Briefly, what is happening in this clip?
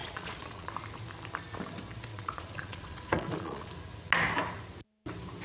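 Egg curry bubbling at a simmer in a black iron kadai as ground coconut paste is stirred in.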